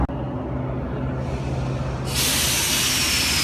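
Loud hiss of compressed air venting from a standing passenger train, starting a little over halfway through, with a faint whistle inside it that slowly falls in pitch.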